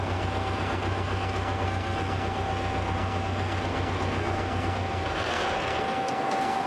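Double-shaft shredder, driven by two 30 kW electric motors, running under load as it shreds a cardboard bale: a steady mechanical din with a constant whine on top. A low rumble underneath drops away about three-quarters through, with a brief rush of higher-pitched noise at that point.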